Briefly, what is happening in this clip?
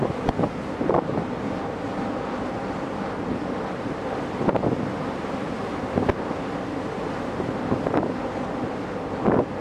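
Wind buffeting the microphone on a ferry's open deck, over the steady rush of the ship's churning wake.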